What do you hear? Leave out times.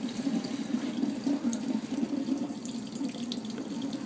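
Bathroom sink tap turned on, with water running steadily into the basin.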